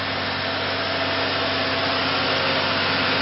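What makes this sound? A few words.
tractor engine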